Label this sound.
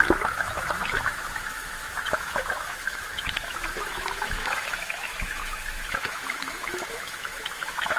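water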